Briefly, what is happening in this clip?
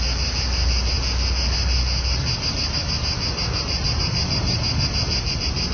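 Crickets chirping in a steady, fast-pulsing high-pitched trill, with a low rumble underneath.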